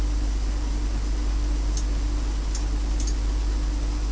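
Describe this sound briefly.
Steady low electrical hum and hiss of a recording's background noise.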